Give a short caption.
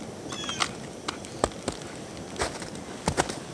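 Scattered clicks and crinkles of a foil food pouch being handled.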